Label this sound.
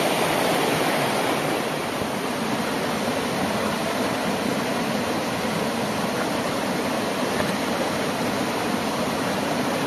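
stream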